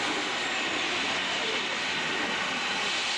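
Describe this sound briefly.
Steam locomotive No. 90 venting steam while standing, a steady, even hiss.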